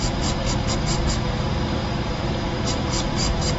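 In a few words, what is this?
pencil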